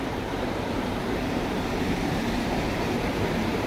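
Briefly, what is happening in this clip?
Fast-flowing, swollen river water rushing past a rocky bank.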